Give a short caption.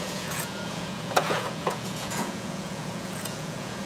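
Restaurant kitchen work: scattered clinks and knocks of utensils and dishes over a steady low hum.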